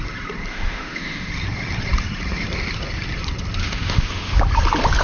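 River water trickling and lapping at the bank, with wind on the microphone. Near the end it turns to louder, irregular splashing as a goldeye is pulled in to the shore.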